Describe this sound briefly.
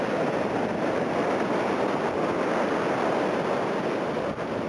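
Sea surf breaking and washing up a sandy beach, mixed with wind buffeting the microphone: a steady rushing noise.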